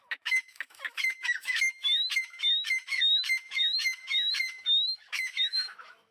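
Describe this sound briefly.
Female grey francolin (teetar) calling.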